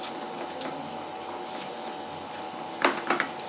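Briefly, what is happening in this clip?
A metal utensil stirring flour and water into a shaggy dough in a wooden bowl: irregular scraping, with many sharp clicks and knocks as it strikes the bowl. A faint steady hum runs underneath.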